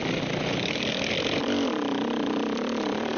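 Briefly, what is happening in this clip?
Off-road motorcycle engine revving up and down repeatedly as it is ridden over a trail, under a constant rush of wind and riding noise, with a few sharp knocks.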